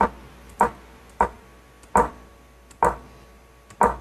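Online chess board's piece-move sound, a short wooden click, played six times about a second apart as the moves are stepped through one by one.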